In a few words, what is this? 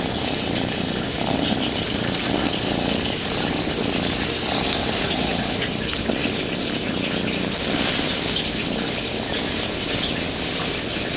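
cat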